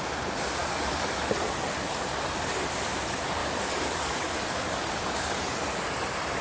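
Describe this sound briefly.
Steady rushing, splashing water.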